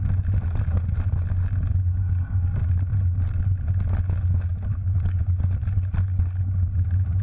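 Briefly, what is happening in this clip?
Wind rushing over a handlebar-mounted camera's microphone, mixed with rumble and rattle from a mountain bike rolling down a rough dirt trail.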